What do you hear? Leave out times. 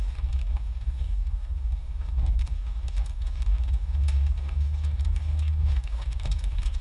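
Jeep engine running at low speed, heard from inside the cab as a steady low rumble while crawling along a muddy trail.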